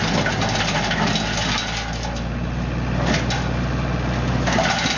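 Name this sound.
wood chipper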